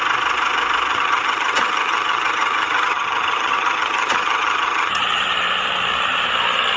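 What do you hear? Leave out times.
Small electric motor and gearing of a handmade toy tractor running as it drives a loaded trolley, giving a steady whirr.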